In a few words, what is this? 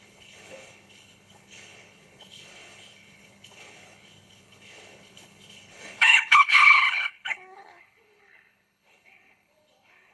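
junglefowl rooster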